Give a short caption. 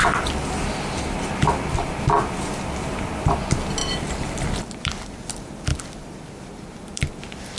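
Silicone spatula stirring and folding mascarpone and cream in a glass bowl: soft wet squishing with scattered light taps of the spatula against the glass.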